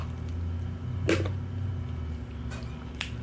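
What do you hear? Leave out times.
A few sharp clicks of lobster leg shell being cracked and snapped apart by hand.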